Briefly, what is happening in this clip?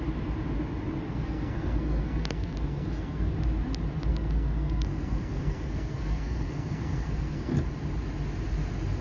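Steady road noise inside a moving car's cabin: a low rumble from the engine and the tyres on a wet road.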